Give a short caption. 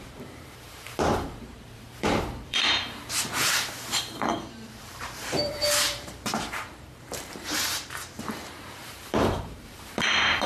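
A curved laminated-wood piece knocking and clattering on a ceramic tile floor, with sneaker scuffs on the tile.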